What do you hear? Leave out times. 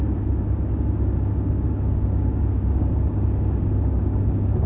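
A car driving at highway speed: a steady low rumble of road and engine noise that holds even throughout.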